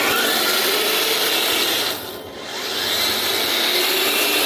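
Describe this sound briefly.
Electric drive motors and gearboxes of a 1/16 scale RC Stuart light tank whining as it drives on tarmac at slow speed, with its tracks rattling on the road surface.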